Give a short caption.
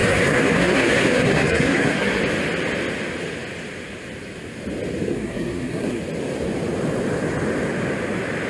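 Wind rushing over the open stern deck and across the microphone, together with the wash of the ship's wake.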